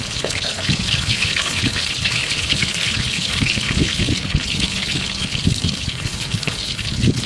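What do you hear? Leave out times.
Green peppers stuffed with meat sizzling steadily in oil in a nonstick frying pan, with a spatula now and then scraping and tapping against the pan.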